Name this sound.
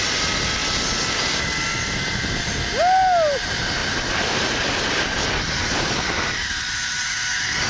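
zip line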